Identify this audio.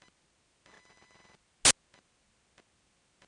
ems Smartphone
Electromagnetic waves of a smartphone recorded with a pickup.
smartphone, technology, electromagnetic-waves